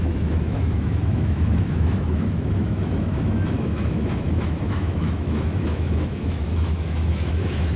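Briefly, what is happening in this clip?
Freight train of covered hopper cars rolling past at close range: a steady heavy rumble of wheels on rail, with clicks as the wheels cross rail joints.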